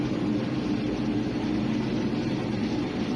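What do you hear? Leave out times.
CNC plastic pipe threading machine running as it cuts a thread into PVC pipe.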